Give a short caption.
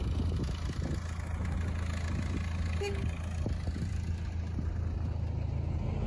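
Red Volkswagen T4 campervan driving along: steady engine hum and road rumble, with wind buffeting the microphone.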